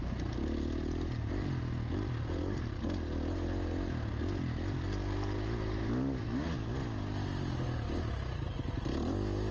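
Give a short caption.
Off-road dirt bike engine heard close up from the riding bike, running continuously while the throttle opens and closes, its pitch rising and falling several times over rough trail.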